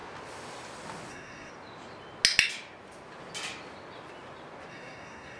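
Two sharp clicks and a short hiss of a hand spray bottle misting, then a second spray hiss about a second later.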